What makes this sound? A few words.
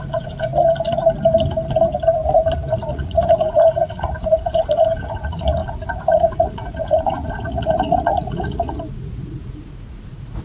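pouring water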